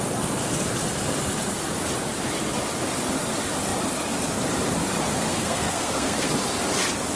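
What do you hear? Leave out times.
High-pressure washer jet spraying a large truck's wheel and stainless-steel fuel tank, a loud steady hiss of water spray with splashing against metal and a few brief sharp clicks along the way.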